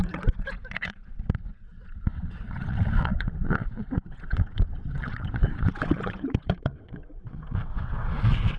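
Sea water splashing, sloshing and gurgling around a camera housing mounted at the waterline of a kayak as it dips in and out of the water, muffled whenever it goes under. Many sharp knocks and splashes sit over a rumbling wash.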